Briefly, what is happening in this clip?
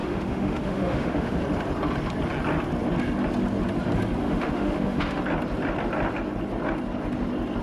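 1906 Frick steam traction engine running as it drives along.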